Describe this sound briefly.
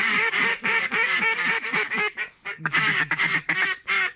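Mallard duck call blown by a hunter. It gives a string of loud single quacks.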